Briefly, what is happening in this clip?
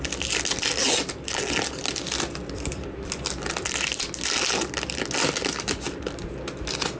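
Foil trading-card pack wrappers crinkling and tearing as packs are handled and opened one after another, an irregular run of rustling bursts.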